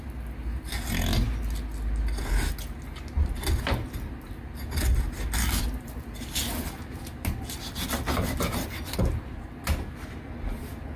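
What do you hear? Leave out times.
Kitchen knife working a fish on a wooden cutting board: an irregular run of scraping, rasping strokes broken by sharper knocks of the blade on the board.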